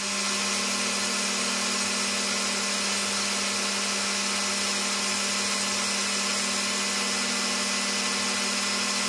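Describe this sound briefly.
AL960B metal lathe running steadily with a strong hum and whine, turning an aluminium piston blank down to its finished 0.875 inch outside diameter.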